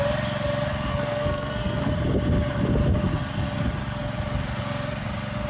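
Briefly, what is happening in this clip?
Small gasoline engine of a walk-behind cultivator running steadily at a constant pitch as it works along a furrow, hilling soil up onto potato rows.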